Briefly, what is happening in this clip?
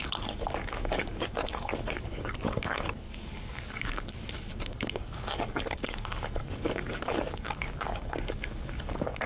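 A person biting into and chewing a soft red velvet cream-filled sandwich, with many small wet clicks and crackles throughout, over a steady low hum.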